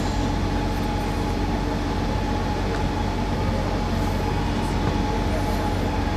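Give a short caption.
Steady hum and rumble of a railway station platform, with a few faint steady tones and no change in level.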